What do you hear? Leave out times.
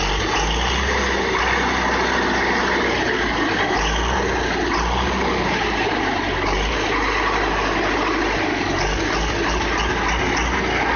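An old YUMZ tractor is being started with its small two-stroke pony engine, which runs steadily while the levers on the engine are worked.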